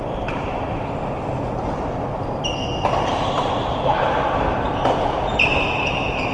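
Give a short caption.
Sports hall during a doubles rally: a steady hall rumble.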